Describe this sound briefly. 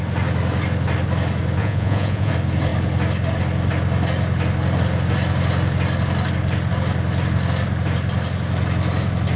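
A heavy machinery engine running steadily at an unchanging speed: a deep, even drone with a rough, noisy edge.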